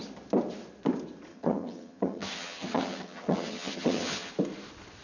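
Footsteps of hard-soled shoes on a hard floor, an even walking pace of about two steps a second, growing fainter as the walker moves away. A soft rustle sounds under the steps midway through.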